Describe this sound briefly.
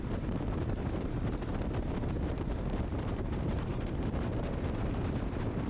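Steady wind rush on the microphone over the running single-cylinder engine of a 2022 Kawasaki KLR 650 at riding speed.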